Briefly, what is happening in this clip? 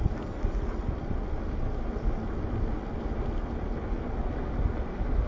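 Wind buffeting the microphone while riding a fat-tyre e-bike: a steady, rough low rumble, along with the bike's road noise.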